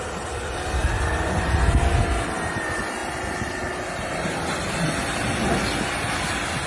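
Toyota SUV driving hard through deep snow past the camera, its engine running under load with a whine. The loudest surge comes about two seconds in, with a deep rumble.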